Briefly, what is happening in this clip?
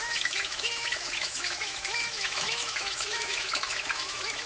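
Whole tilapia frying in hot oil in a stainless steel pan: a steady sizzle with a constant crackle of spattering oil.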